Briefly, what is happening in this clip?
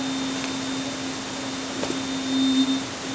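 Domestic cats in a fighting standoff.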